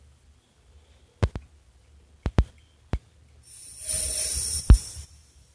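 A few sharp clicks of metal fittings at an air compressor's regulator and hose, then compressed air hissing out for about a second and a half, with a loud click near the end of the hiss.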